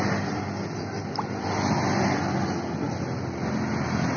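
Motor vehicle engine and road traffic noise running steadily, with a single sharp click about one and a half seconds in.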